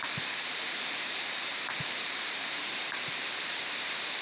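Three computer mouse clicks, each a short sharp click followed closely by a fainter tick, over a faint steady hiss.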